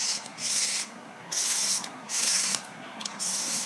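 Lego Mindstorms robotic claw's motor and plastic gears whirring in short bursts, about five of them, as the fingers are driven open and closed.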